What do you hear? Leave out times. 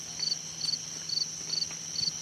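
Night insects calling.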